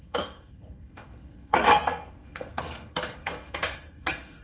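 A metal spoon stirring a thick flour and sour-cream mixture in a glass mug, clinking against the glass in quick strokes of about four or five a second, with a louder knock about two seconds in.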